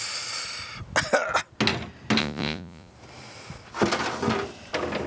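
Clanks and knocks of metal as the steel door of an offset smoker is unlatched and pulled open.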